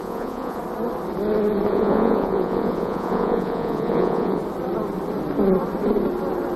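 Honey bees humming in the hive: a faint, steady drone from many bees, its pitch wavering slightly.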